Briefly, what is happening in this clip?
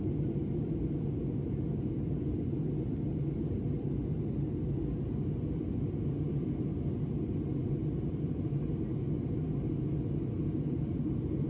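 Steady cabin noise inside an Airbus A320-family airliner in flight: a constant low drone of the jet engines and rushing air heard at a window seat.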